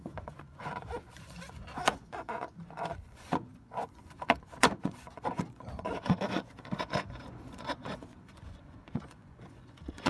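Plastic cold air intake airbox and its rubber edge seal rubbing, scraping and knocking against the engine bay as it is forced into place by hand, with irregular sharp knocks throughout.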